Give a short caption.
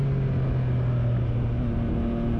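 Yamaha MT-09's inline three-cylinder engine heard from the rider's seat while riding. The engine note climbs under throttle and drops back several times as the rider shifts gear and eases off for bends, over a steady rush of noise.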